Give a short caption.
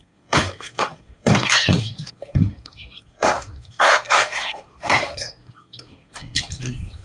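Cleaver chopping and shaving the husk off a young green coconut on a wooden chopping block.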